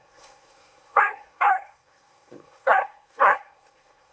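A puppy barking: four short, high yapping barks, each falling in pitch, coming in two pairs about a second and a half apart.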